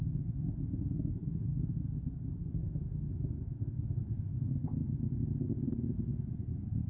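Distant SpaceX Falcon 9 rocket, its nine Merlin first-stage engines heard from about 10 miles away as a loud, low rumble that flutters rapidly.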